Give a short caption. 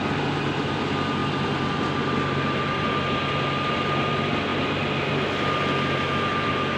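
Tractor-driven threshing machine running steadily as sheaves are fed in: the continuous drone of the tractor engine and thresher, with a faint high whine that wavers slightly.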